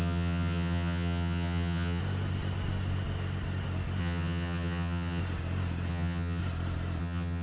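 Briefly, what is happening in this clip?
Triumph Tiger 1050's three-cylinder engine under way.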